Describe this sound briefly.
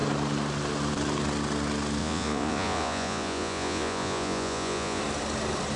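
Helicopter running on the ground during its engine warm-up.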